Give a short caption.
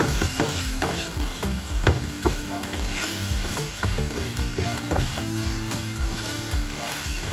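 Wooden spatula stirring and scraping thick tomato purée as it fries and sizzles in an aluminium pot.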